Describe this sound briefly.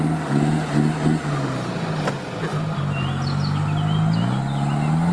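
Engine of an off-road 4x4 running under load, its revs rising and falling.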